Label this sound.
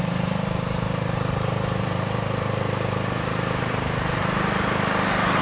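motorcycle engine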